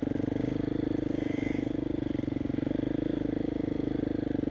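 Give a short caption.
KTM enduro dirt bike engine running at a low, steady pace while trail riding.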